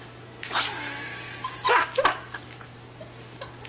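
Domestic cat meowing several times: a falling meow at the start, another about half a second in, and two louder, harsher calls close together a little past one and a half seconds in. A low steady hum runs underneath.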